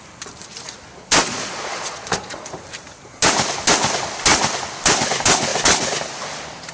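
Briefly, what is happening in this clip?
Competition gunfire.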